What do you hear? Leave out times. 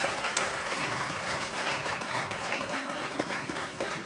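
Audience applauding.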